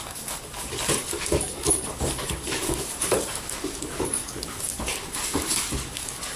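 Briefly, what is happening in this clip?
A pet dog making small whining sounds over scattered knocks and rustles as plastic-wrapped sausage rolls are cut open and handled at an electric skillet.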